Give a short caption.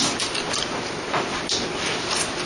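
A person eating double cheeseburgers fast, with wet chewing and biting. Scattered short smacks and clicks come at an uneven pace.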